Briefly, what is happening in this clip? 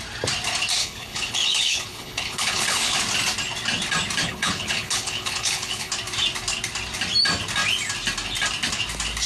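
Lesser and greater Egyptian jerboas scrabbling and hopping about in sand and hay bedding: a continuous run of quick, irregular scratches and ticks.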